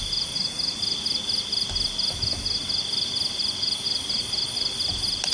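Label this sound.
insects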